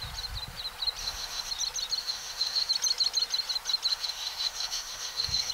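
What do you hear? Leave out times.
Little terns calling.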